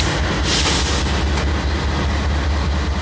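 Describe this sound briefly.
Norfolk Southern freight train's diesel locomotives passing at a crawl as the train pulls out of the yard: a loud, steady low engine drone.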